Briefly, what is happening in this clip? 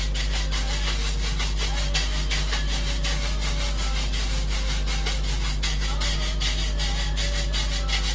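Stiff bristle brush buffing a carved wooden panel to a shine, scrubbing in rapid, even back-and-forth strokes. A steady low electrical hum runs underneath.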